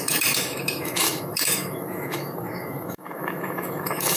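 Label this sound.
wooden spatula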